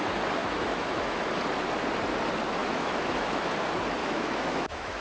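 Fast river riffle rushing over rocks, a steady dense rush of moving water; near the end there is a brief dip, and then it goes on slightly quieter.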